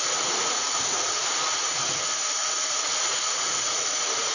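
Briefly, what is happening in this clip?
Canister vacuum cleaner running continuously while its floor head is pushed over a hard wooden floor: a constant hiss with a steady whine in it.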